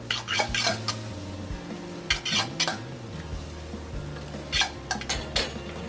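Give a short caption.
A metal fork scraping and clinking in a metal sauté pan and against a porcelain pasta bowl as spaghetti is twirled and plated, in irregular bursts of clicks and scrapes. A steady low hum runs underneath.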